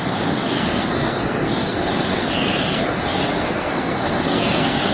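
Water released from the Bhandardara dam's spillway pouring down into the valley in a heavy white torrent, a steady, even rush of falling water.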